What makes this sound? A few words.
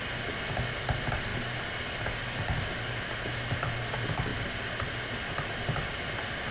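clicks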